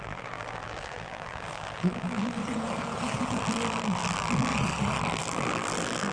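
Propeller engine of an ultralight Fieseler Fi 156 Storch replica running as the plane flies low past, growing louder about one and a half seconds in.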